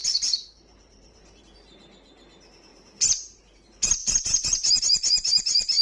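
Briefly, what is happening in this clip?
Male olive-backed sunbird singing loudly: three long bouts of rapid, high trilled notes, with a short sharp call between them.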